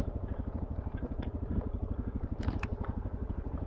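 Suzuki DRZ400S single-cylinder engine putting along at low revs in gear as the bike rolls downhill on a rough dirt trail. There are a few sharp knocks and rattles from the bike over ruts, a cluster of them just before three seconds in.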